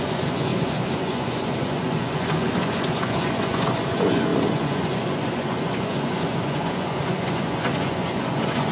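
Molten aluminium poured into a sand mold that is too damp, with a steady hiss as the moisture in the sand flashes to steam.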